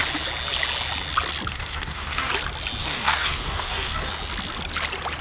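Wind rumbling on the microphone and choppy sea water washing against a kayak, with scattered light clicks and knocks as a multiplier fishing reel is wound in.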